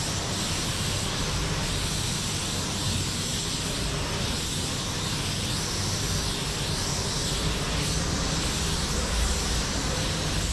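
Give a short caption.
Steady rushing hiss of a compressed-air paint spray gun over the paint booth's air flow.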